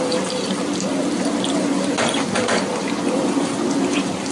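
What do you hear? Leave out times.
Kittens play-fighting on a shaggy rug: faint patter and scuffling, with a few sharp clicks and knocks.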